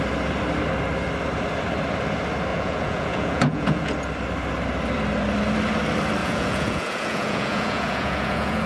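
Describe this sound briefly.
Caterpillar crawler excavator's diesel engine running under load as it digs and swings, with a few knocks as soil drops into a steel dump-truck bed.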